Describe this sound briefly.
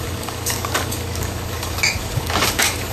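Mini excavator engine running steadily while its demolition grapple tears at a wooden house's roof and walls, with scattered sharp cracks of breaking timber.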